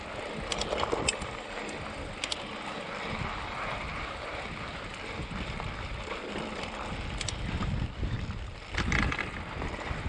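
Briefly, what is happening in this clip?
Wind buffeting the microphone over the rumble of a Marin Rift Zone full-suspension mountain bike's knobby tyres rolling down a rocky dirt trail.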